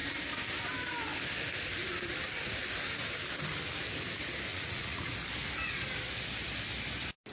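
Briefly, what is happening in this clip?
Steady rush of flowing water, an even hiss with no rhythm.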